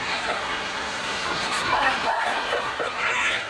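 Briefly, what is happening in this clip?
Busy outdoor street ambience.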